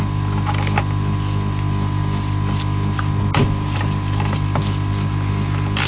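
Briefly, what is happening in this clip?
Scattered light metallic clicks and ticks from a socket wrench tightening the carburettor mounting nuts on a Stihl MS 170 chainsaw.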